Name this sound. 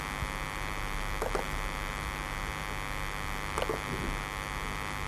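mains hum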